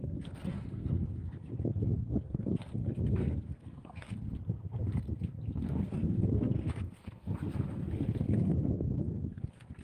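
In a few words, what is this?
wind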